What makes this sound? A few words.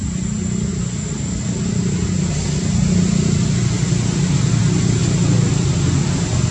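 engine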